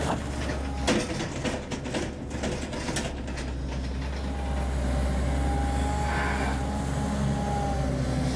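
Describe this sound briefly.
Caterpillar 320D L long-reach excavator's diesel engine running under load, with a hydraulic whine that shifts in pitch as the boom works.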